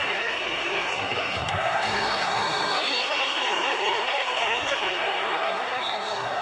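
Handball bouncing on the court floor during play, over steady crowd noise in an indoor arena.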